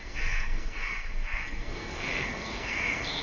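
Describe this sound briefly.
Small birds calling in the forest.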